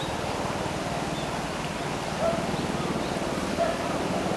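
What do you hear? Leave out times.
Steady hiss of outdoor river-bank ambience, like running water.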